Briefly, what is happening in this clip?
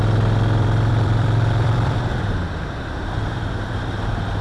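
Yamaha Roadliner's V-twin engine pulling away and accelerating up through the gears.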